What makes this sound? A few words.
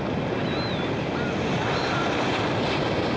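surf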